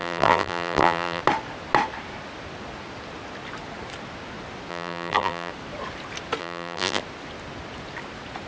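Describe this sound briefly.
Wooden club pounding a bamboo stake into wet mud.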